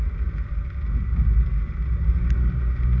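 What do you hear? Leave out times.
Car driving on a dirt road: a steady low rumble of engine, tyres and wind on the microphone.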